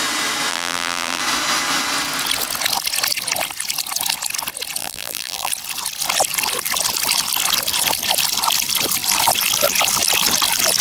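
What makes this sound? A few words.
water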